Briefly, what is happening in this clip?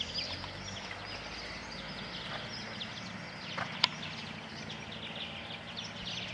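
A horse ridden at trot and canter on an arena's sand footing, its hoofbeats going on throughout.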